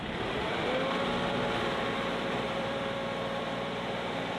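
New Holland Workmaster 55 tractor's diesel engine revving up over about the first second, then running steadily at high revs as the front loader lifts a log.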